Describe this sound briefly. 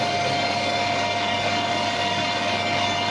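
Metal lathe running while screwcutting a 20 TPI UNF bolt thread.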